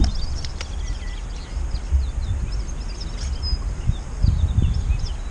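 Small birds chirping and singing in the background, many short high notes and slides, over a low steady rumble with a few faint clicks.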